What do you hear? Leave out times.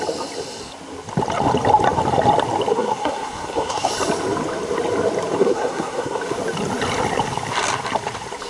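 Scuba diver breathing through a regulator, heard underwater: a steady gurgle of bubbles with several louder bursts of exhaled bubbles.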